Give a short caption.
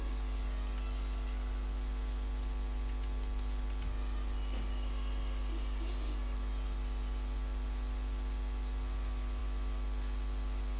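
Steady electrical mains hum with a ladder of faint overtones, holding level throughout.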